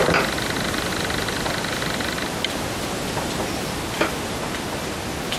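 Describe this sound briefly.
A few faint light taps.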